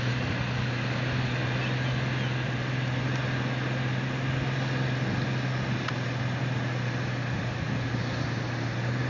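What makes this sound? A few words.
engine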